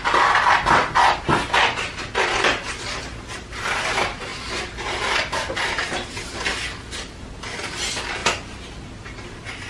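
Scissors cutting through a folded sheet of paper in a quick run of short snips, with the paper rustling as it is turned; the snips thin out near the end.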